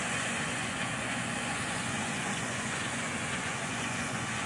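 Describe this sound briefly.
World corn combine harvester (102 HP) running steadily while harvesting corn, its engine and threshing machinery giving an even, unbroken noise.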